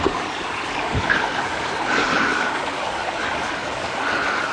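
Creek water running steadily over rocks. A couple of faint knocks sound in the first second, and a few faint, short, high steady tones sit on top of the water.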